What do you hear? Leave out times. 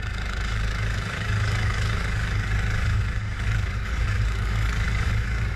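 Racing kart engine running hard, heard up close from a camera mounted on the kart.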